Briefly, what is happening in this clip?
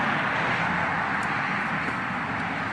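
Hens pecking grain from a metal feed pan, a quick irregular run of sharp beak taps on metal, with chickens clucking. Later a steady rushing noise that swells and eases sits under the flock.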